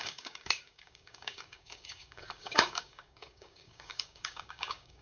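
Plastic wrapping of a Kinder Joy toy crinkling in the hands as it is unwrapped, in scattered soft crackles and small clicks, one louder crackle about halfway through.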